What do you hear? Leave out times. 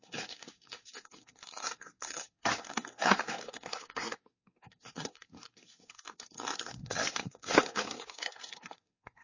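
Foil wrappers of Panini basketball card packs being torn open and crinkled by hand.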